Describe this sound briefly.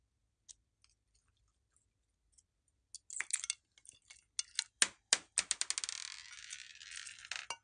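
Sticky slime crackling and popping as it pulls away from a plastic mold.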